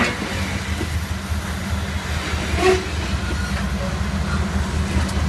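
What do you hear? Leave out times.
A long freight train's wagons rolling past: a steady, heavy rumble of wheels on rail with scattered clanks and brief squeals from the wheels.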